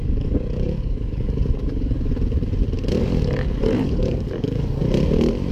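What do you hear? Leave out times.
Yamaha WR-F four-stroke single-cylinder enduro bike engine heard from the rider's helmet, revving up and down over rough trail, with clattering knocks from the chassis and stones.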